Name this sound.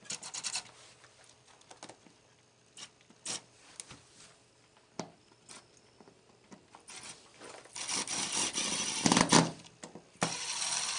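cordless drill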